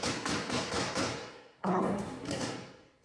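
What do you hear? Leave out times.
Hammer tapping glazier's points into a wooden window sash, driven in against a putty knife laid on the glass.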